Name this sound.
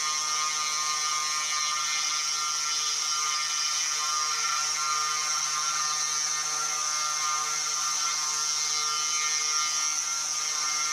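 CNC router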